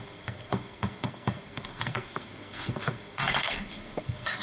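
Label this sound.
circuit board handling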